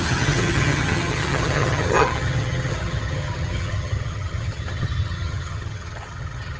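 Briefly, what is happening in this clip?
Road traffic passing close by.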